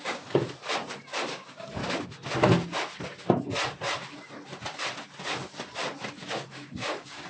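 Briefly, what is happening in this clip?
Hand float rubbed over fresh cement-and-sand plaster on a concrete ceiling slab.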